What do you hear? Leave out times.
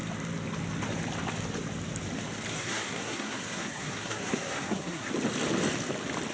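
Scrap-handling machinery working at a quay, heard with wind on the microphone: a steady low engine hum with scattered knocks of scrap metal.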